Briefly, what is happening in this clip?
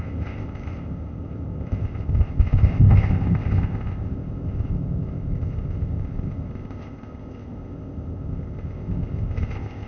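Car engine and tyre noise heard from inside the cabin while driving.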